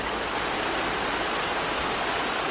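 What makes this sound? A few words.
river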